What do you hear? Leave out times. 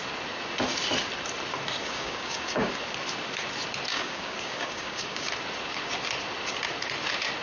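Handling clicks and knocks from a clip clamp camera mount with a ball head while a Sony action camera is turned and unscrewed from it.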